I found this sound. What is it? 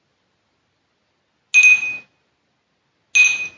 Sound effects > Objects / House appliances
glass clinking
Two common water glasses clinking together, making a sharp, clear sound. Three different types of sounds, recorded with my phone inside a dining room.